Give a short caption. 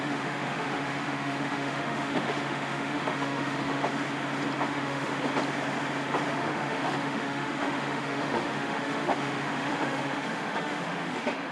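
Diesel railcar engine, the original DMF15HSA of a KiHa 47, idling steadily with a low hum while the train stands.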